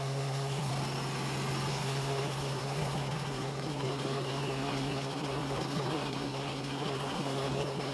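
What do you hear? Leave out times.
A helicopter in flight, heard from inside the cabin: a steady, loud drone of engine and rotor with a strong deep hum held at one pitch throughout.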